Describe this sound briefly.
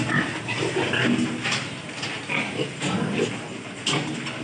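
Piglets grunting in short calls at intervals.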